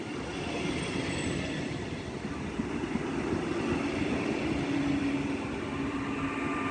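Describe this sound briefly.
Passenger train of double-deck coaches rolling past at low speed, wheels rumbling on the rails.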